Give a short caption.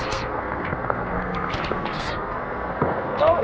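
Heavy rain pouring down onto a river surface: a steady hiss with scattered sharper ticks of large drops.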